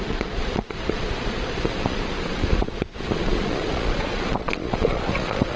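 River water rushing over an underwater camera: a steady wash of water noise with scattered sharp knocks, and the sound drops out briefly a few times.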